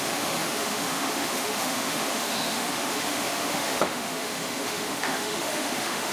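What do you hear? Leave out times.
Steady kitchen hiss of cooking.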